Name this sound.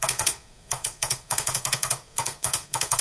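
keyboard switch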